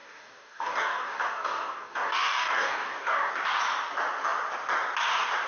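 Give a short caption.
Table tennis rally.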